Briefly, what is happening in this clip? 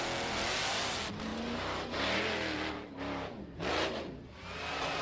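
Rock bouncer buggy engine revving hard over and over.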